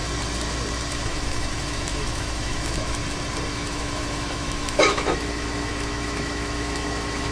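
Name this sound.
machine hum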